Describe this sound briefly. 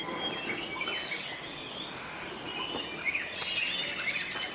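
Many short bird chirps and twitters over a steady high insect drone.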